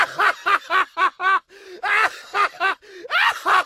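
High-pitched laughter: rapid 'ha-ha-ha' syllables, about five a second, in three runs broken by short pauses.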